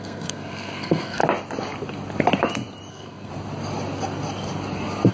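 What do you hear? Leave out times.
Gloved fingers rubbing and dabbing linseed oil onto the brass plate and slotted screws of a wooden spirit level: soft, scattered taps and rubs, a handful of light clicks against the brass and wood.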